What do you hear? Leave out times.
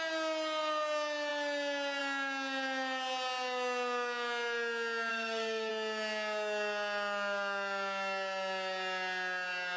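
Rooftop electric motor siren sounding the fire-brigade alert: its wail slowly sinks in pitch as the rotor coasts down.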